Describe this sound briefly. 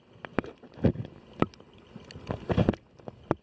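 Stream water gurgling and sloshing around a camera held under the surface, heard muffled through the submerged microphone.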